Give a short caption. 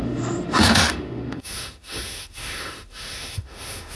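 A run of short woodworking-shop sounds.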